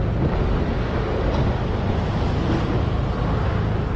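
Motorbike engine running steadily with road and wind noise while riding along a street, other motorbikes in traffic around it; a low steady hum throughout.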